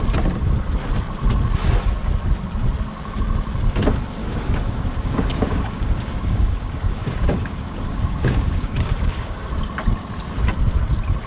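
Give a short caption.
A small fishing boat's motor running under a steady rumble of wind and water, with scattered knocks and clatter from lobster pots being handled against the hull.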